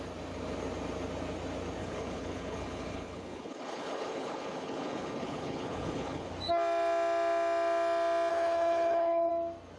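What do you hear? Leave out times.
Caltrain EMD F40PH-series diesel locomotive rumbling along the platform with its train of passenger cars, while a level-crossing bell dings steadily in the background.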